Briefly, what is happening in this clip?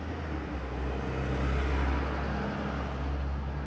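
Street traffic.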